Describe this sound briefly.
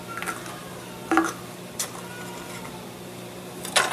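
Thin balsa and plywood model-airplane parts being handled and pressed together.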